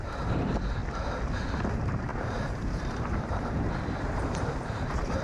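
Wind rushing over an action camera's microphone on a mountain bike ridden fast downhill, with a steady low rumble from the trail.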